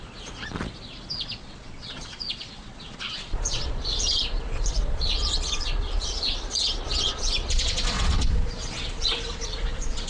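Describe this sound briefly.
Birds chirping: many short, high chirps through the whole stretch.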